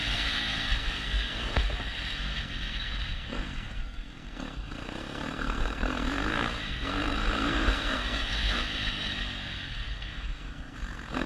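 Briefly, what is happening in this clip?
KTM motocross bike's engine being ridden hard, its pitch rising and falling again and again as the throttle opens and closes, with wind buffeting the microphone.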